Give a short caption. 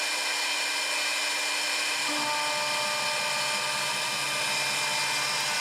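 Router spindle of a CNC wood lathe with a horizontal spindle, spinning up and cutting spiral twist grooves into a turned wooden baluster: a steady whine.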